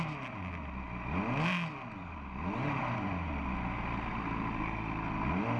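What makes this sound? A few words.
motorcycle engine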